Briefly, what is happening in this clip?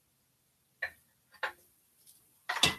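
A utensil knocking and clinking against a small saucepan as sauce is poured and scraped out of it.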